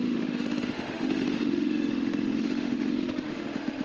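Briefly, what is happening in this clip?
Sherco 300 SE Factory two-stroke single-cylinder dirt-bike engine under way, its revs rising and falling continuously with the throttle. The throttle shuts off briefly several times before it picks up again.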